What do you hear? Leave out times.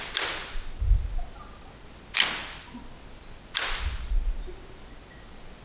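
Computer mouse clicking.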